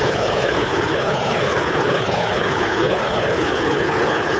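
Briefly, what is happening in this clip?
Propane torch burning with a steady roar while heating a heat-shrink pipe sleeve.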